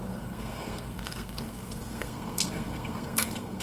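A person biting into and chewing a mouthful of sub sandwich, with a few short sharp mouth clicks, the strongest in the second half, over a low steady hum.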